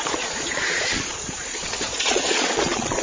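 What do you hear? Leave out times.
Wind buffeting the microphone over sea water washing among shore rocks, with scattered small clicks.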